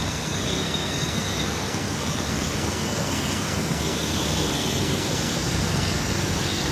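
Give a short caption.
Steady road traffic noise with thin, high horn toots coming and going.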